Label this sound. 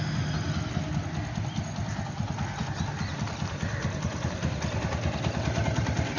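motorcycle engine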